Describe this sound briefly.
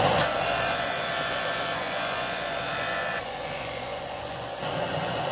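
Ryobi bench belt-and-disc sander running, with plywood pressed against its sanding disc: the motor hums under the steady rasp of abrasive on wood.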